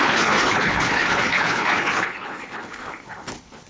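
Audience applauding, the clapping thinning out and dying away about two seconds in.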